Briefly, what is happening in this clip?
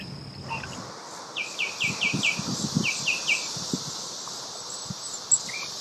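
Riverside nature ambience: birds calling in short rapid trills over a steady high insect drone.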